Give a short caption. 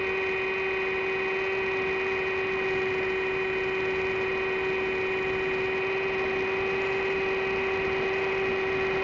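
XUAV Skysurfer RC plane's electric motor and propeller running at steady throttle, heard through the onboard camera's microphone: a loud, constant whine over a rush of air noise.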